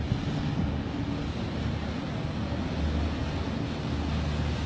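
Wind rushing on the microphone over the low, steady drone of a river tour boat's engine and the wash of its wake as it passes close below.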